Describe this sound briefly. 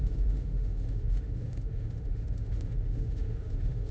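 Car cabin noise while driving slowly.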